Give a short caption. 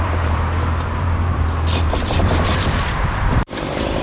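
A steady low engine drone, with branches and leaves rubbing and scraping as a climber moves through a tree.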